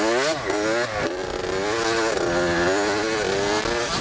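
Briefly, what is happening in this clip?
Two-stroke Kawasaki KX80 dirt bike engine, 80 cc single cylinder, heard from the bike itself as it is ridden, its pitch repeatedly climbing as the throttle opens and dropping off between bursts, over and over.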